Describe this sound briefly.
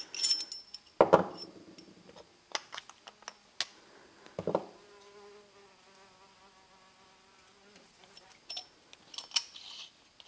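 Metal compression fittings for air line being handled and fitted together with blue tubing on a wooden workbench.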